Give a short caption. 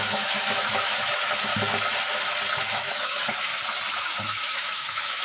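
Milkfish deep-frying in a steel pot of hot oil: a steady sizzling hiss with scattered pops and crackles, easing off gradually.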